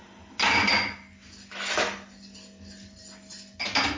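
Metal kitchen utensils clinking and clattering in a few separate bursts, the loudest a little under a second in, over a faint steady hum.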